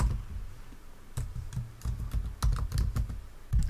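Typing on a computer keyboard: a faint, irregular run of key taps as a username and password are entered.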